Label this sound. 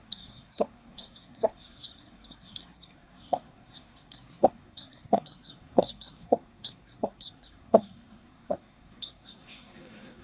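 chicken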